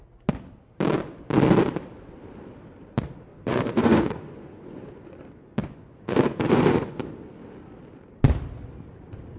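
Aerial fireworks exploding: a series of sharp bangs, some single and some packed into longer rolling bursts, each dying away over about a second. The last bang comes about eight and a half seconds in, and it is quieter after it.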